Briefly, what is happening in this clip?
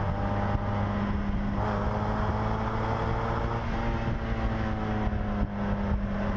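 Mazda MX-5 Miata NC's four-cylinder engine heard through a Flyin' Miata axle-back exhaust while driving, from inside the open cabin. The note rises and falls as the revs change.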